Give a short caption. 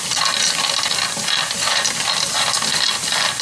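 Peanuts and minced garlic being stir-fried in a nonstick frying pan, stirred with chopsticks: a dense, continuous clatter of peanuts rattling against the pan.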